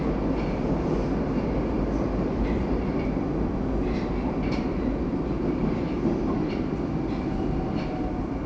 Мичуринский проспект, Москва, Россия - In the subway train